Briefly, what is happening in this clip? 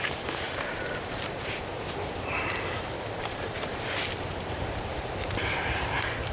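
Wooden sticks and cord being handled on a stick tabletop: light knocks and rustles.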